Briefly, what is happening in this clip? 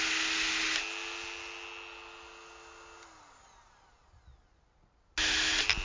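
A toy's small electric motor on a high-voltage supply whining.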